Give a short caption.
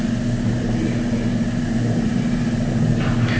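Steady low background hum.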